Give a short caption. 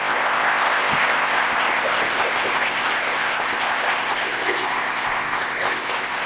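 Theatre audience applauding at the final curtain of a play: dense, steady clapping that holds at an even level throughout.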